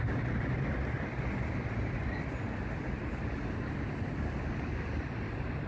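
Steady low rumble of city traffic, with no single vehicle standing out.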